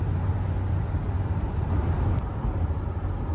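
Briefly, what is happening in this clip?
A truck driving: steady engine and road drone with a low hum.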